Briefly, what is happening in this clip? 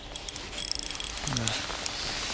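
Shimano Soare CI4 2000 spinning reel being cranked to wind in the line, its gears and rotor giving a run of small, quick clicks and ticks.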